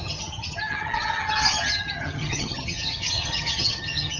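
Birds chirping and twittering in quick, high clusters, with a held whistle-like note about a second in.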